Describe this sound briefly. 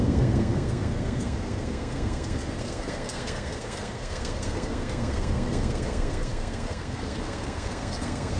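Steady rain with thunder rumbling several times.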